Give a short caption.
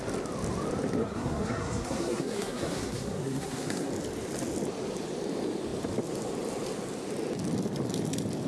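Wind buffeting the microphone in a strong wind, a loud steady rumble, over the rolling of an electric skateboard's wheels on the road.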